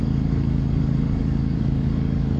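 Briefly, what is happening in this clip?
Honda RC51's 1000cc V-twin engine running at a steady cruise, its note holding level throughout with no revving or gear changes.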